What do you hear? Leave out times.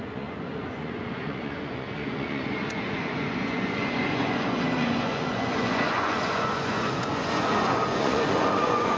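Airbus A320-family jet airliner on approach to land, its engine noise growing steadily louder as it nears, with a high whine that slides slowly down in pitch.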